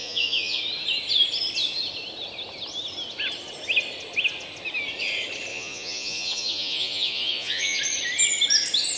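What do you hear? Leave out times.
Several songbirds singing together: dense, overlapping chirps and quick high trills.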